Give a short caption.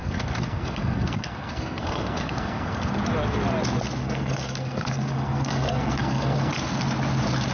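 Irregular sharp knocks and clacks of rattan sword and spear blows landing on a shield and armour during SCA armoured sparring.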